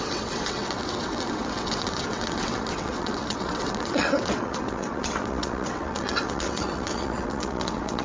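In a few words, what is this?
angle grinder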